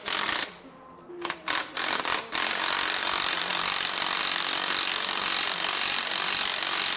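A power tool running in several short on-off bursts, then running steadily without a break from about two and a half seconds in.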